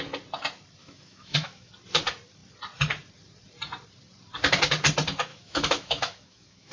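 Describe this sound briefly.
Typing on a computer keyboard: keystrokes clicking in quick runs separated by short pauses.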